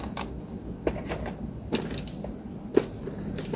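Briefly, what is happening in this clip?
Scattered light clicks and knocks of hard plastic parts and hand tools being handled on a workbench, as the opened lid assembly of a rice cooker is pressed together and tools are picked up.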